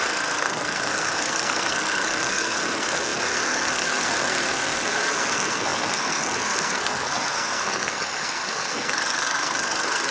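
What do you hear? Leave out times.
Go-kart engine running hard on a track, heard from an onboard camera, its pitch rising and falling as the driver works the throttle through the corners.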